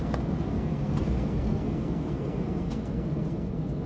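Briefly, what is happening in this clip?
Airbus A320 cabin noise while taxiing: the engines run steadily at idle as a low rumble with a faint steady whine.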